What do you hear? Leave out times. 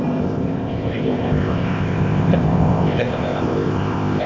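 Steady low rumble of road traffic with people talking over it.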